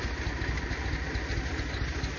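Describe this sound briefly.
Tractor engine running steadily at idle with a mounted crop sprayer, an even low engine sound that does not change.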